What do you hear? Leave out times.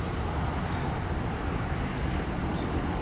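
Jet engines of a departing Airbus A320-family airliner in its take-off climb: a steady, deep roar that slowly fades as the aircraft moves away.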